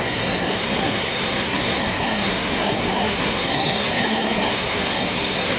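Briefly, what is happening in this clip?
Steady outdoor city ambience: an even rushing hiss with no distinct events.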